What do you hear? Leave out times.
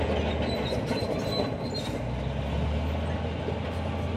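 Komatsu D68E crawler dozer working: its diesel engine runs steadily under load while the steel tracks clank and squeal as it pushes soil.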